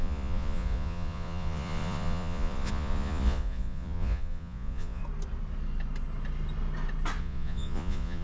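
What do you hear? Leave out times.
Refuse collection truck's engine running steadily.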